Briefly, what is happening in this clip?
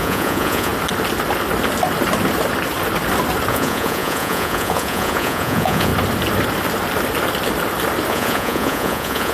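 Steady rain falling, a constant even hiss, with a few sharp drops tapping on hard surfaces now and then.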